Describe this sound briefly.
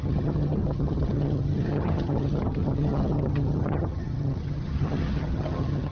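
Strong wind buffeting the camera microphone, a steady low rumble, with water splashing and hissing from the choppy sea passing under the foilboard in short bursts.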